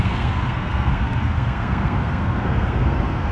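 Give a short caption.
Steady rumble of distant highway traffic, even throughout with no distinct events.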